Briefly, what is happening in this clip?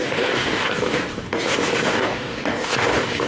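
Salad of leafy greens being tossed with a wooden utensil in a plastic mixing bowl.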